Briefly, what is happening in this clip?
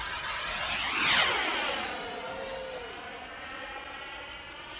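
Radio-controlled model jet making two fast low passes.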